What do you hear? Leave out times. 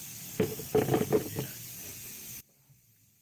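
Countertop blender grinding cilantro into tomato salsa.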